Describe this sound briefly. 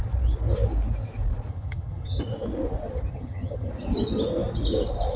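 Small birds chirping now and then, with a few faint sharp clicks and knocks.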